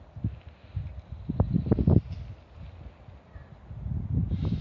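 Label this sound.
wind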